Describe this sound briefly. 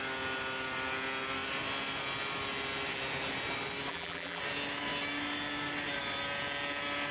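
Corded mini circular saw running and cutting through a sheet of plywood: a loud, steady motor whine with the blade cutting wood.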